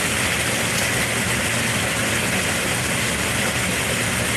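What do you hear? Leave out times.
Chicken pieces sizzling steadily in a dark, glossy sauce in a hot wok.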